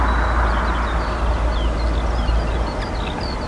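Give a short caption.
Small birds chirping in quick high notes over the steady rushing of a Boeing 737's jet engines as it rolls down the runway.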